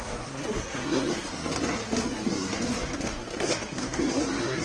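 Several enduro dirt bikes revving and accelerating together in a pack, the revs rising and falling unevenly as the riders pick their way over logs, with the onboard GasGas's own engine close and loud.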